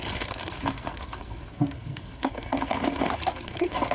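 Small plastic balls pouring and spilling, a quick run of light clicks as they drop and bounce on the floor, bunched in the second half.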